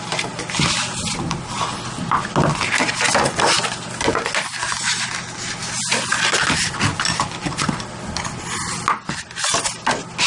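White cardstock being handled and folded against a craft mat: papery rustles and scrapes with scattered sharp taps, the loudest a single tap near the end.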